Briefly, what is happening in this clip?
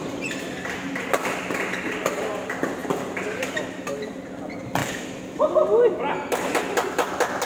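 Badminton rackets hitting a shuttlecock in a doubles rally.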